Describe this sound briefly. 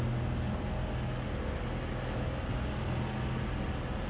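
Motorboat underway: its engine hums steadily under wind buffeting the microphone and water rushing past the hull.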